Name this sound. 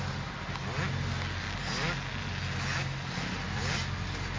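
dirt bike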